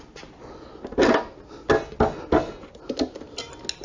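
A handful of sharp metal clicks and knocks, four loud ones through the middle and fainter ticks after: a mounting bolt being pushed through a motorcycle fuel tank's front mount and its hardware handled.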